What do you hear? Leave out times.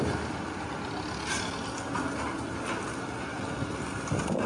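Tracked excavator's diesel engine running steadily as it works into collapsed timber and metal roofing.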